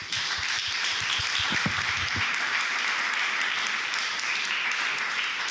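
Audience applauding, many hands clapping together. It builds within the first half-second, holds steady, and begins to fade near the end.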